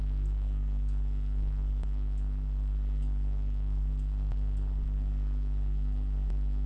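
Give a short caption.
Steady electrical mains hum, a low buzz at the mains frequency and its overtones, picked up in the recording's microphone line, with a few faint ticks scattered through it.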